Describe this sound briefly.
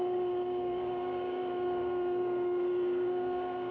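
Spindle of a template-guided metal-cutting machine whining steadily as it cuts through several stacked thicknesses of sheet metal at once.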